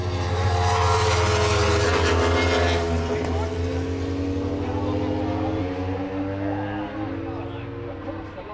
british motorcycle grand prix 2022 ... moto grand prix qualifying two ... outside of copse ... dpa 4060s clipped to bag to zoom h5 ...
England, United Kingdom, 6 August 2022, 14:35